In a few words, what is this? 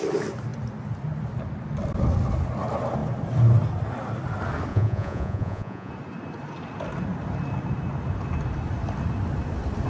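skateboard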